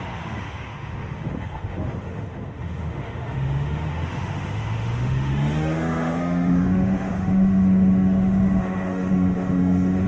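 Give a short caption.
Off-road jeep's engine revving hard while it drives through deep mud and water.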